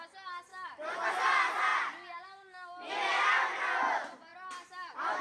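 Call-and-response chanting: a single high voice calls out a line and a group of schoolchildren shout the reply back in unison. Three calls and three loud group replies, the last cut off at the end.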